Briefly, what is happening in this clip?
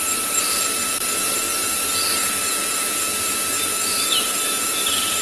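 Steady insect chorus in the bush: an even, high buzz and hiss with a thin constant tone, and a few faint, brief bird chirps.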